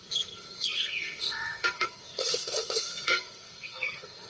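A metal spoon clinking and scraping against a metal cooking pot, with three sharp clinks, the loudest about three seconds in, while small birds chirp throughout.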